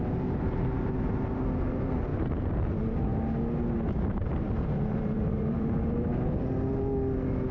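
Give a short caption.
Can-Am Maverick X3 side-by-side's three-cylinder engine pulling around a dirt track.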